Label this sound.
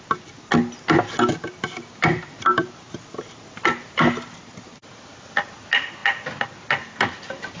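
wood knocking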